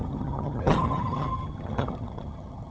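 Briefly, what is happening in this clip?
Car interior and road noise from a dashcam, steady and low.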